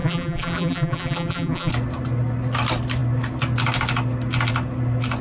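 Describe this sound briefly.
onn gaming mechanical keyboard's key switches clacking in quick, uneven runs of keystrokes under gaming play, close to the microphone.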